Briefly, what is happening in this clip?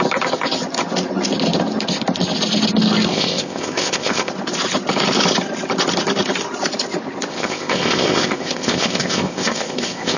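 Paper collage work on a stretched canvas: soft rustling and scratching of paper scraps being handled, with a paintbrush brushing over the canvas and small taps and clicks throughout.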